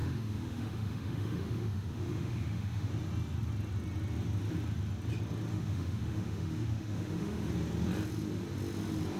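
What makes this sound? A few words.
speedway motorcycle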